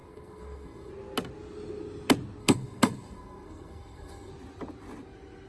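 Hammer striking the wooden bow of a hand-built plank boat: a single sharp blow, then three in quick succession about a third of a second apart, and a lighter knock a couple of seconds later.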